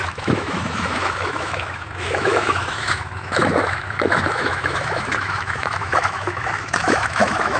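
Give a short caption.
Irrigation water gurgling and trickling through an opening in a field channel's mud bank. Irregular splashes and squelches come from feet working in the wet mud.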